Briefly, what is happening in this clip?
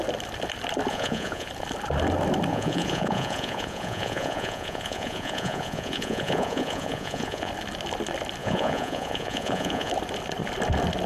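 Underwater sound recorded over a coral reef: a steady wash of water movement, dotted with many faint scattered clicks and crackles, and a few louder swishes of water.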